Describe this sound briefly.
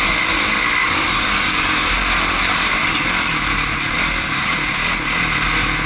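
Dirt bike engine running and revving up and down as it is ridden over an off-road course.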